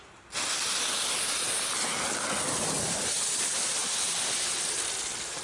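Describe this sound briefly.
Several Xplode Feuerringe fire-ring ground spinners (F1 youth fireworks) igniting and burning together. A few small clicks come first.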